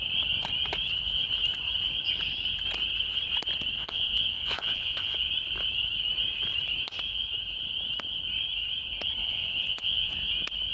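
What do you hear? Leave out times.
Loud, unbroken chorus of frogs from the pond, a dense high-pitched calling, with faint crackles of a campfire.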